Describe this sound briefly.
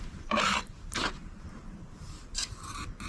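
Food-preparation handling.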